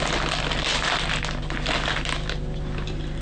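Thin clear plastic bag crinkling and rustling as a small doll body is pulled out of it. The rustling dies away about two and a half seconds in.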